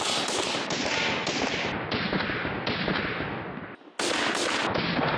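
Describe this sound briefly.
AR-15 rifle in .223/5.56 fired in rapid strings of shots, several separate strings broken by short pauses.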